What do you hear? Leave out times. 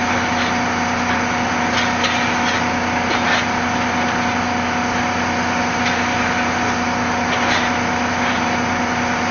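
C61 20 steam locomotive standing at the platform, its steam auxiliaries running with a steady whine and hiss and light clicks.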